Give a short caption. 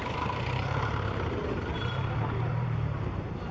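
Busy street ambience: a steady low rumble of traffic with the chatter of passers-by mixed in.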